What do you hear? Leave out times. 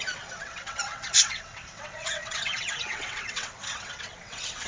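A flock of budgerigars chirping and chattering, many short high chirps overlapping.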